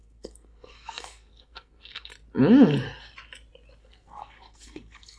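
A person chewing a mouthful of sushi roll close to the microphone: soft wet chewing with small crunches and clicks. About two and a half seconds in comes a short hummed "mm", the loudest sound.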